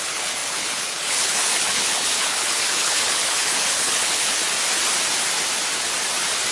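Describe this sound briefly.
Steady hiss of static with no speech to be heard.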